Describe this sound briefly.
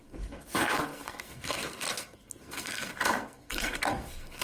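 Steel trowel scraping and clinking on a metal mortar hawk as lime mortar is worked off it and pressed into the joints of a stone wall, in many short, irregular strokes.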